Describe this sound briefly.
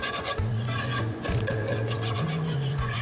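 Wire whisk stirring cornflour-thickened tomato and soy sauce in a saucepan on the stove, in quick, continuous scraping strokes against the pot as the sauce heats toward a boil.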